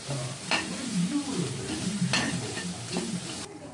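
Shredded cabbage frying on high heat, sizzling as a perforated steel spatula stirs it around the pan. The spatula gives a couple of sharp scrapes or clicks against the pan, about a second and two seconds in. The sizzle fades near the end.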